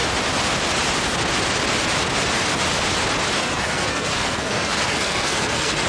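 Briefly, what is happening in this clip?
Loud, even static hiss from an unrecorded stretch of videotape.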